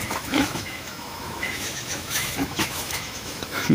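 Pigs grunting faintly and rooting at a feed bowl, in scattered short sounds, with a louder low grunt near the end.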